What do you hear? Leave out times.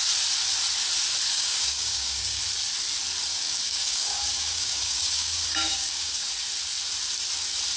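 Onion, tomato and green chilli masala sizzling in an oiled pan as a prepared paste is tipped in and stirred with a steel ladle.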